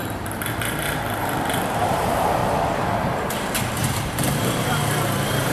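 Street ambience: steady traffic noise with motorcycle engines running, and indistinct voices in the background.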